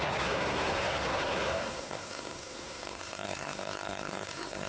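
Forklift truck engine running steadily, then fading away over the first two seconds. A few light knocks follow in the quieter second half.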